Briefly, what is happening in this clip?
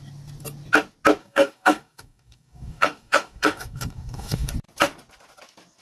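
Repeated sharp knocks of a tool striking a wooden pole, in bursts of several quick blows with short pauses between, each knock with a brief woody ring.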